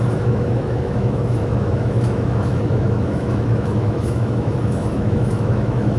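Steady low background hum, with faint soft crinkles of plastic wrap as fingers press and smear paint through it on a canvas.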